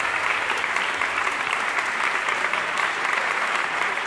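Large audience applauding: a dense, steady stream of many hands clapping.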